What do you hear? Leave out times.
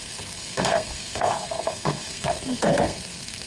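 Frying pan of sliced red peppers and onions sizzling steadily.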